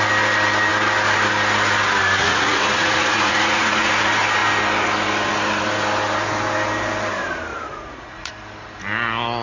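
A motor-driven blower runs with a steady loud rush over a low hum, then winds down with a short falling whine about three-quarters of the way through. A sharp click follows, then a brief wavering pitched sound.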